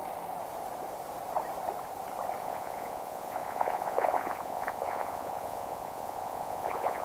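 Steady burble of a shallow river, with several short bursts of splashing as a hooked brown trout thrashes at the surface and is drawn into a landing net, the biggest about halfway through.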